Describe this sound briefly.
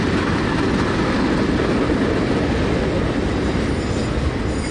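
Freight train cars rolling past: steady noise of steel wheels on rail.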